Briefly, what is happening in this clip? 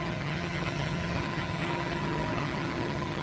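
Diesel-hauled freight train passing at speed.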